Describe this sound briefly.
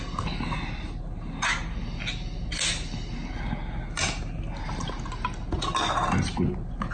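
Tins of tuna being handled and opened: scattered sharp metallic clicks and clacks, about nine in all, spaced irregularly.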